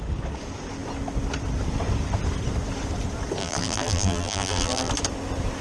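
Wind buffeting the microphone on an open boat, with a faint steady hum underneath. A run of sharp clicks comes about three and a half to five seconds in.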